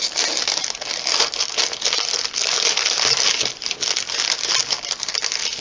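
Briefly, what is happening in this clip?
Clear plastic bag of small craft cut-outs crinkling and crackling as hands open and handle it.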